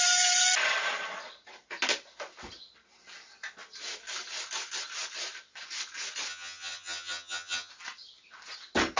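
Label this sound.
power tool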